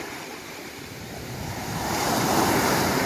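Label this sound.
ocean waves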